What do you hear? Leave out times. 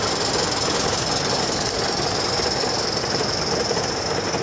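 Gauge 1 model steam train, a locomotive and a rake of coaches, rolling past on the track: a steady rush of wheels on rail that eases off, with a patter of sharp clicks over the rail joints as the last coaches go by.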